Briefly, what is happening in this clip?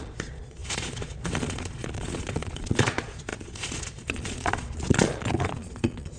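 Blocks of Picsil magnesium carbonate gym chalk being squeezed and crumbled by hand over a bed of broken chalk: a dense, irregular run of crunches and sharp snaps, with powdery crumbling between them.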